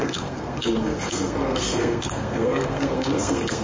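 A cat chewing wetly as it eats from a plate, a string of small irregular clicks and smacks.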